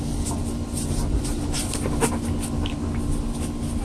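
A dog panting softly, with scattered faint clicks and one sharper tick about two seconds in, over a steady low hum.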